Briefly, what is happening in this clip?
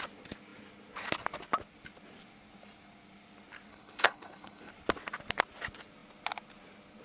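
Scattered light clicks and knocks of a plastic engine cover being handled and set in place over the ignition coils of a Honda D17A engine, over a faint steady hum.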